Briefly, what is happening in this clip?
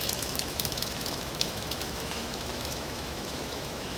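Light rain or drips falling from the canopy and pattering on forest leaves and ferns.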